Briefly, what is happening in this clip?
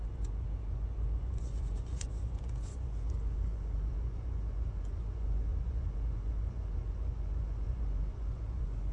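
Steady low rumble of the Pontiac G8's Magnacharger-supercharged V8 idling, heard from inside the cabin, with a few brief faint high ticks.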